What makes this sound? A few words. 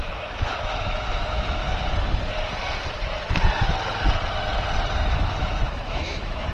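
wind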